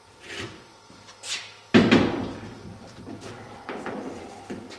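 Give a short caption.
Plywood skin and wooden batten strips being handled and set in place on a wing frame.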